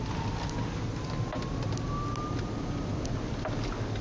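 Low steady rumble inside a car's cabin as it rolls slowly, with a faint thin tone slowly rising in pitch and a few scattered sharp clicks.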